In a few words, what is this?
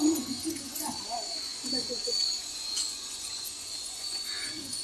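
speech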